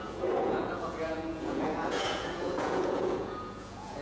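Short bursts of a person's voice, three of them about a second apart, over a steady background hum.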